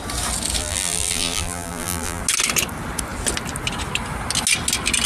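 Plastic water pipe being cut with a hand pipe cutter: scattered sharp clicks and crackles, a cluster about halfway through and several more near the end, over a faint low hum.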